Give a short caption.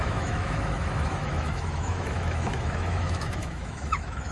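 4×4 jeep engine running as the jeep drives up a rough gravel mountain track, heard from inside the cab, with a steady low rumble and road noise from the stony surface.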